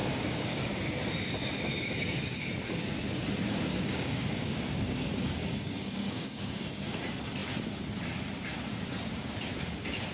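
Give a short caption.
ER9M electric multiple unit rolling past close by: a steady loud rumble of wheels on rails.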